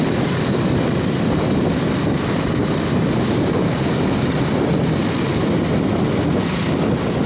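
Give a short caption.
Steady rush of wind over the microphone with road and engine noise from a vehicle moving at speed.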